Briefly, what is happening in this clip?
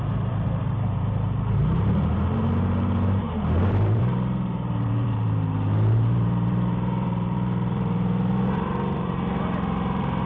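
Tracked armoured vehicle's engine running steadily.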